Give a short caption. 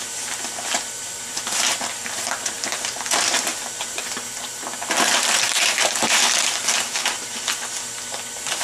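Gift wrapping paper crinkling and rustling in irregular bursts as a cat paws, bites and rolls on a wrapped present.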